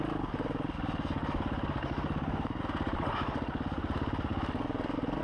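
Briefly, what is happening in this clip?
KTM EXC-F 350 enduro motorcycle's single-cylinder four-stroke engine running under constantly changing throttle while riding, pitch rising and falling, with a few short knocks along the way.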